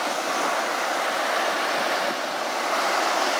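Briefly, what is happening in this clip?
Steady rush of ocean surf breaking on a beach, with wind.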